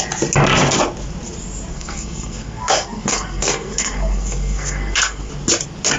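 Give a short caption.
A pack of small round cardboard oracle cards being shuffled by hand: faint, irregular clicks and slides of card on card.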